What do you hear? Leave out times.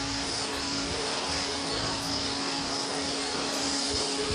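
Construction-site machinery running steadily: a continuous mechanical drone with a low two-tone hum and a faint high whine.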